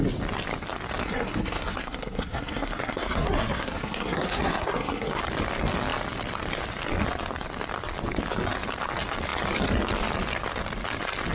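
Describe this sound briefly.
Tipik-tentes Aston tent fabric flapping and crackling in gusting wind, heard from inside the tent.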